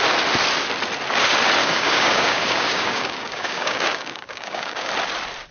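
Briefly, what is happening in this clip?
Blue plastic tarp being unfolded and shaken out, crinkling and rustling loudly.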